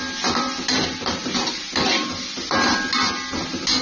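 Metal spatula scraping and knocking against a metal wok while stirring chili paste, about three strikes a second, each leaving a brief metallic ring.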